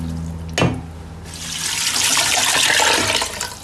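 Water poured from a jug into a stainless steel pot of raw chicken pieces, splashing and swelling in the middle before tailing off. There is a short knock about a second in.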